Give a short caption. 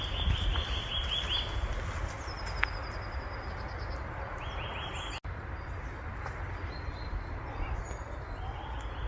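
Spring woodland sound: a small songbird singing dry trills of rapid, evenly spaced notes.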